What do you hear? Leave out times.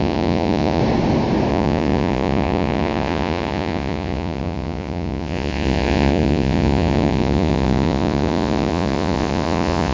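Ocean surf washing on the beach, with wind buffeting the microphone.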